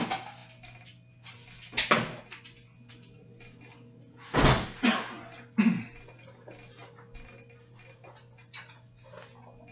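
Household knocks and clatter in a small room: scattered light clicks, with louder sudden thumps about one and a half seconds in and again around four and a half to five and a half seconds in.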